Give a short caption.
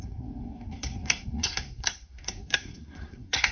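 Hampton Bay Littleton ceiling fan running, its motor humming steadily, with irregular sharp clicks and ticks over the hum.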